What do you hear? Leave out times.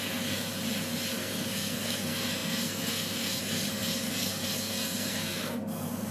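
Airbrush spraying paint.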